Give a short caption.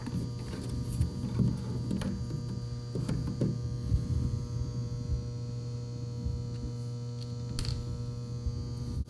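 Steady mains hum, with small clicks and ticks from a hand screwdriver driving panhead screws into a plastic mounting bracket on an outlet box.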